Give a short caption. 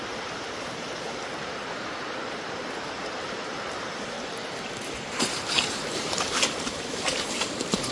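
Steady hiss of a shallow river.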